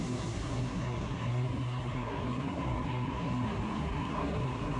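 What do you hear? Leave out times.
Sydney Trains double-deck electric train pulling out of an underground platform.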